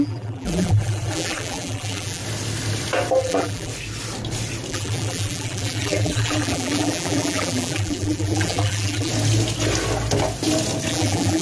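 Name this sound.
water tap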